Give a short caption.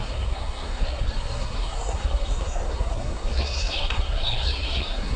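Outdoor ambience.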